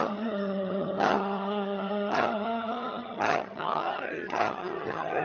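Men's voices chanting a noha together while the crowd beats its chests in unison (matam), a sharp strike about once a second keeping the rhythm.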